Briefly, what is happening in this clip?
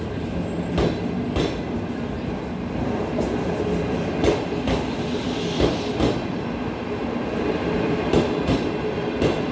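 Passenger train coaches rolling past.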